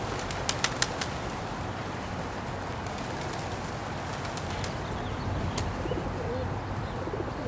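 Feral pigeons flapping their wings as they take off and land, over a steady background hiss. Three sharp clicks come about half a second in, and soft pigeon cooing is heard near the end.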